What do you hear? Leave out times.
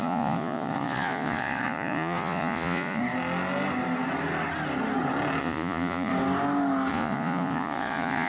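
Drift cars' engines revving hard, the pitch rising and falling with the throttle, over the squeal of tyres sliding sideways.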